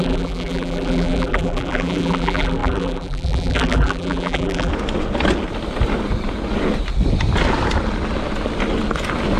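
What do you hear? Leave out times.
Mountain bike riding fast down a rooty dirt trail: a continuous rush of tyre and wind noise with the bike rattling, broken by several sharp knocks as the wheels hit roots and bumps.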